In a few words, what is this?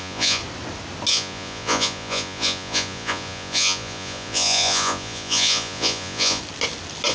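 spatula in pan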